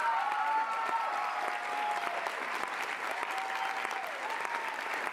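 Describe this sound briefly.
Theatre audience applauding and cheering.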